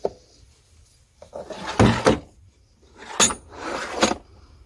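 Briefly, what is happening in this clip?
Metal tool chest drawers sliding shut and open on their runners, tools rattling inside, each slide ending in a clunk.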